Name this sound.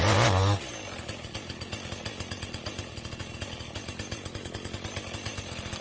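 chainsaw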